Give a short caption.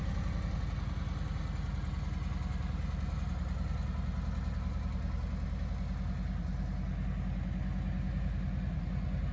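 Harley-Davidson Tri Glide trike's Milwaukee-Eight 107 V-twin engine idling steadily.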